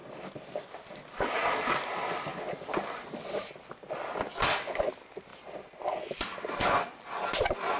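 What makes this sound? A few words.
inspection camera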